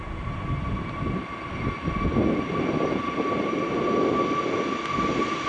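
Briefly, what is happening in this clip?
Heavy jet airliner's engines at takeoff power going past.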